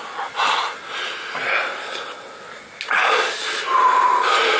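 Men breathing hard through open mouths from the burn of superhot chilli pods: noisy, wheezy panting, with a sudden loud breath about three seconds in and a brief high-pitched note about a second later.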